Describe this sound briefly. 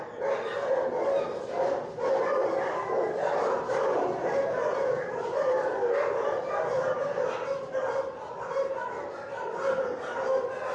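Many shelter dogs barking and yipping at once in the kennel building, a dense, unbroken din of overlapping barks.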